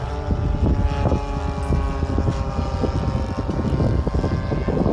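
Radio-controlled model warbird's engine droning steadily as the plane flies high overhead, with wind gusting on the microphone.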